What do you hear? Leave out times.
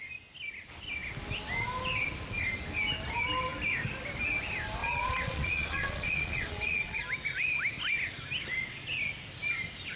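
Wild birds calling together in a chorus of short chirps and slurred notes.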